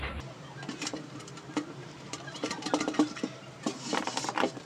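Scattered light clicks and taps of small screws, nuts and a sheet-metal amplifier cabinet panel being handled as nuts and bolts are fitted.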